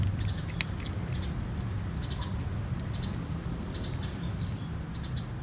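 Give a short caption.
A cat chewing dry kibble: short, crisp crunches at an irregular pace.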